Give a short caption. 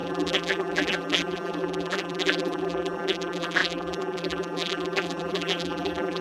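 Menbosha deep-frying in hot oil: a steady sizzle with scattered small pops and crackles.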